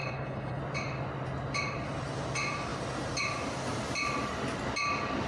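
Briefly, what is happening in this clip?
Amtrak Pacific Surfliner train arriving.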